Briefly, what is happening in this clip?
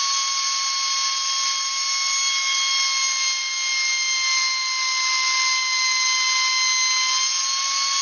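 Plunge router running at speed with a straight cutting bit, routing a 5 mm deep recess into a yew picture frame: a steady high-pitched whine.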